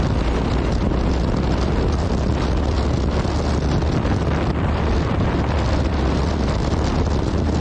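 Wind buffeting the microphone of a moving motorcycle: a steady, loud rush with a deep rumble beneath it, mixed with the bike's running noise.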